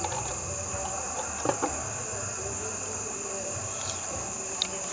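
Crickets chirring in a steady high-pitched drone, with a few short clicks, two of them near the end.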